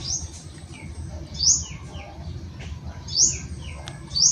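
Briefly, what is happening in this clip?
Birds chirping in the background.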